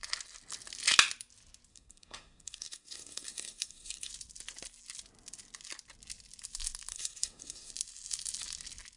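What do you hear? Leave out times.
Close-miked crinkling and crackling of candy packaging being handled.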